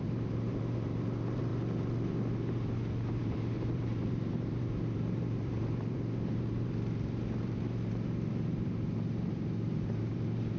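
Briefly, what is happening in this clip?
Motorcycle engine running steadily at cruising speed, heard from the bike itself with wind and road noise.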